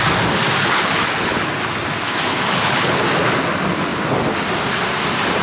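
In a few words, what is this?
lake waves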